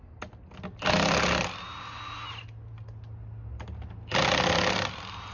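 Cordless impact wrench hammering on a truck wheel's lug nuts, loosening them, in two short bursts: one about a second in and another past four seconds. Between the bursts it runs more quietly with a steady hum.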